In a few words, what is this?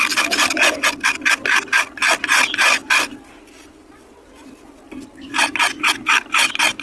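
clay scraping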